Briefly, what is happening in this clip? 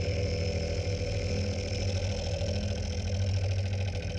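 Milling machine face mill with indexable inserts cutting across a metal workpiece at about 700 rpm: a loud, steady cutting noise over the hum of the spindle, starting just as the cutter bites in. The cut is very noisy, which the machinist thinks may come from some of the insert teeth being blunt and wanting replacing.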